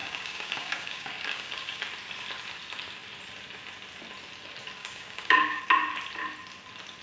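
Chopped green chilli sizzling in hot oil with cumin, mustard seeds and curry leaves in a nonstick frying pan, with steady crackling and popping. About five and a half seconds in, a metal spoon stirs through the pan, giving a few short squeaky scrapes.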